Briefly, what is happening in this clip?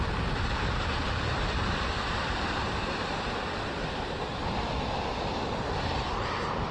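Steady rushing noise of wind and moving water around a boat.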